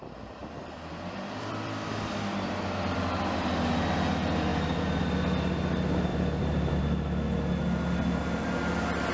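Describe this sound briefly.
Chiltern Railways Class 165 diesel multiple unit pulling away from the platform.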